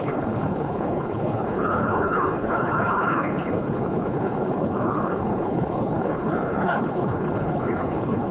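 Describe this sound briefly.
Crows cawing.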